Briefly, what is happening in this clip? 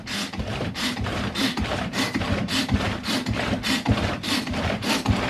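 Hand-pulled cord chopper (Power Chef) whirring in a quick, repeated rhythm as its cord is yanked again and again. Its whipping paddle churns mayonnaise and soft roasted garlic in the plastic bowl.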